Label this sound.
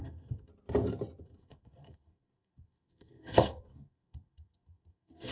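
food preparation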